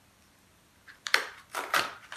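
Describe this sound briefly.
Cardboard and plastic packaging of a small chilli challenge box being picked at and opened by hand.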